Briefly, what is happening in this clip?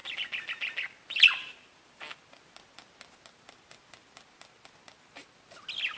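Budgerigars (pet parakeets) chirping and warbling in quick runs of short chirps.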